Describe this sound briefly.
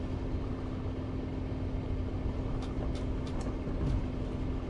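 Scania CN270UB city bus heard from inside the passenger cabin while under way: steady engine and road noise.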